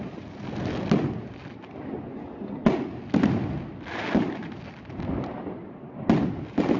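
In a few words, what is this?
fireworks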